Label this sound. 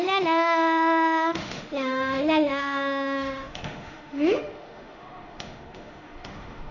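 child singing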